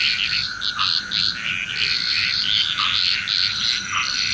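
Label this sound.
frog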